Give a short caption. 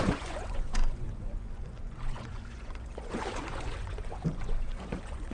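A big blue catfish splashing at the surface beside a boat as it is played to the net, with water sloshing against the hull. The splashes come irregularly.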